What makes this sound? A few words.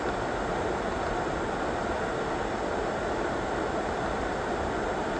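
car interior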